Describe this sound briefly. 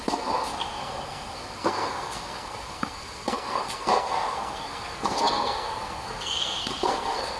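Tennis rally.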